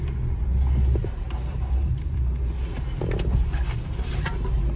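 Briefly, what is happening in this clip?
Scattered sharp clicks and rustling as the car's factory radio unit and its cables are handled and unplugged behind the dashboard, over a low steady rumble.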